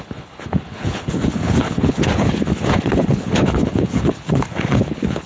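Close rustling and rubbing right on the microphone, an irregular crackle that builds about half a second in and eases near the end, with a sharp click at the very start: handling noise as the phone is moved against soft material.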